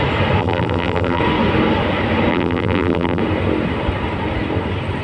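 Train running at about 120 km/h on the rails, a steady rumble of wheels on track that grows fainter near the end as the train draws away.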